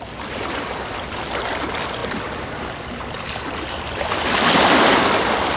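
Small sea waves breaking and washing up on a sandy shore, a steady hiss of surf that swells to its loudest about four and a half seconds in.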